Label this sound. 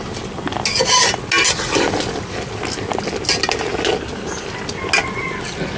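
frying food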